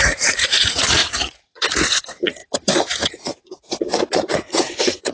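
Packaging crinkling and rustling for about a second and a half, then a run of light clicks and clinks as metal lifting rings are handled and fitted into a battery box.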